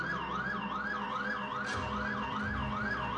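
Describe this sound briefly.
Emergency-vehicle siren in a fast yelp.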